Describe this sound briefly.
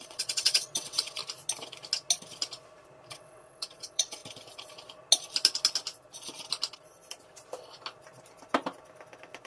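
A knife scratching as it saws through stacked layers of buttered yufka (phyllo) pastry in a metal baklava tray, the blade scraping along the tray.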